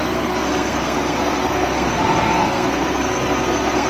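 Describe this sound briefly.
Doosan wheel loader's diesel engine running steadily, with a constant hum.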